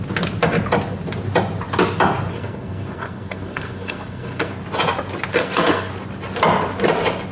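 Irregular metal clicks, knocks and scrapes as a power window regulator and its motor are worked around inside a car's rear door to line up the regulator's two top mounting studs with their holes, with rustling of the plastic door sheet near the end.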